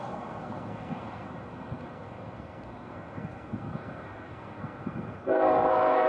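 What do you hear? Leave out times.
Air horn of a CSX freight locomotive sounding one long chord of several notes.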